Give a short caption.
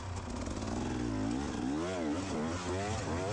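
Enduro dirt bike engine revving up and down again and again as the throttle is worked climbing a rutted dirt trail.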